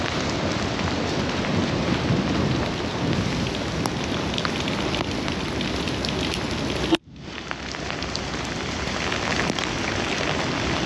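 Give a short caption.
Steady rain falling.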